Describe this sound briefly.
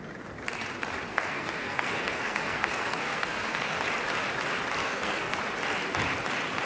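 Audience applauding.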